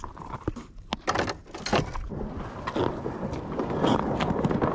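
Footsteps crunching on snow-dusted lake ice, irregular at first and quicker and steadier from about halfway in.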